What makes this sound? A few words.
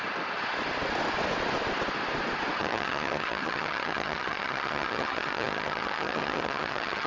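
airplane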